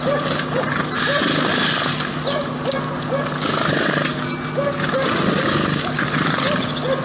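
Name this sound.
squirrel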